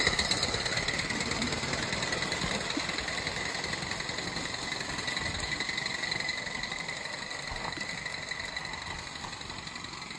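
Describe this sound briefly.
Aster Hobby 'Lion' spirit-fired live-steam locomotive running with a train, its steam hissing and its exhaust chuffing steadily like a small engine.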